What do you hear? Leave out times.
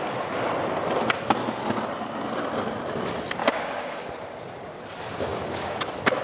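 Skateboard wheels rolling on a smooth concrete floor in a steady rumble, broken by a few sharp clacks of the board hitting the ground.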